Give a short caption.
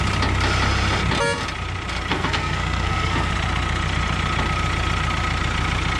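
Heavy diesel engine of a pick-and-carry crane running steadily, with a steady high whine over it.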